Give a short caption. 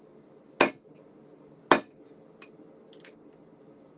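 Hand hammer striking red-hot steel on an anvil while a hot cut chisel is forged.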